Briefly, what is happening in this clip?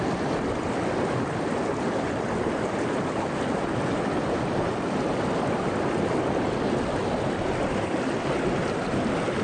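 Rushing river rapids.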